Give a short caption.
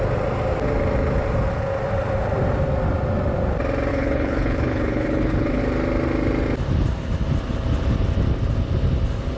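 Kawasaki KLR 650's single-cylinder four-stroke engine running at steady cruising speed, mixed with heavy wind rumble on the microphone.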